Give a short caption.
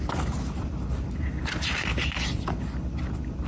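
CD lyric booklet being handled and opened.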